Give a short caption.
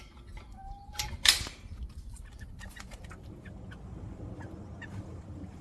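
A sharp metal click.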